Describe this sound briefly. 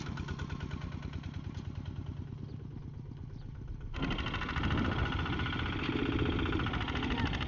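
Single-cylinder diesel engine of a two-wheel walking tractor running under load as it pulls a trailer loaded with straw: a rapid, even chugging.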